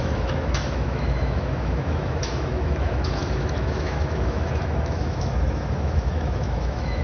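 Steady loud roar of a glassblowing glory hole's gas burner as a large glass basket is reheated in its open mouth, with a couple of light clicks about a half and two seconds in.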